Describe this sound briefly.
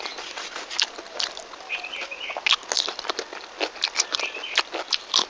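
Close-miked eating sounds: irregular crunches, clicks and mouth smacks of someone chewing food.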